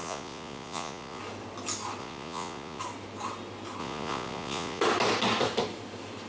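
A dog barking several times in quick succession about four and a half seconds in, over a low steady room hum.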